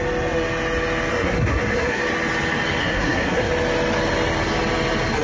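Recycling truck engine idling close by, a steady hum with a constant whine, and a dull thump about one and a half seconds in.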